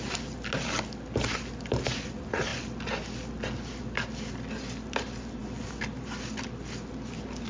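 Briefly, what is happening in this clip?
Damp, fibrous soil from an expanded soil pellet being broken up by hand in a plastic bowl: an irregular run of soft crunches and crackles.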